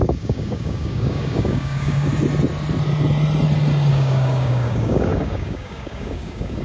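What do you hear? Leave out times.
Mahindra Thar's engine revving hard as the SUV is driven across loose ploughed soil.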